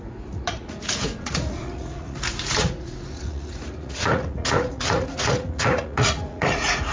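Kitchen knife chopping green onions on a cutting board: a few scattered cuts, then a steady run of about seven chops, roughly two and a half a second, in the second half.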